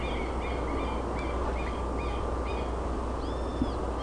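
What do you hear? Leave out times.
A small hand hoe scraping and chopping through weeds and soil between lettuce beds, with dense, irregular light clicks and rustling; birds call in the background.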